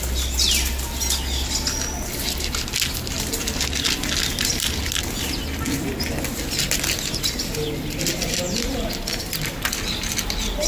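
Cats eating dry kibble from plastic plates: an irregular run of sharp crunching clicks. A few short bird chirps come near the start, over a low rumble.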